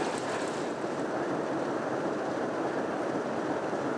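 Steady running noise of a moving passenger train, heard from on board.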